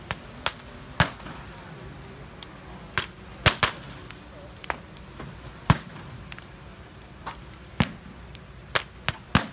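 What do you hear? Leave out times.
Firecrackers going off as scattered single bangs, about fifteen at uneven intervals, some sharper and louder than others, over a steady low murmur of a large crowd.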